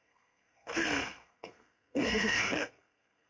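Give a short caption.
People laughing in four short, loud bursts with wavering pitch.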